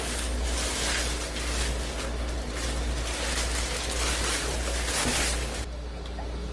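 Fabric and stuffing rustling irregularly as stuffing is pushed into a cover by hand, with a sharper, louder rustle or knock about five seconds in. The rustling cuts off suddenly shortly after, leaving a low steady hum.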